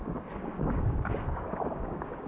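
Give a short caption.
Wind buffeting the microphone with a low rumble, over irregular splashes and slaps of choppy water against an inflatable kayak.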